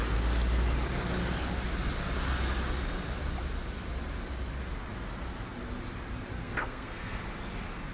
Sec., Xinhai Rd., Da'an Dist. - Traffic and Frog sound
Traffic Sound, Frog sound, Next to the park